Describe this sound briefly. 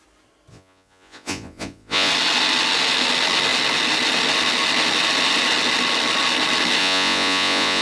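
Plastic clicks and knocks as the bowl, lid and motor head of a small electric mini chopper are fitted together.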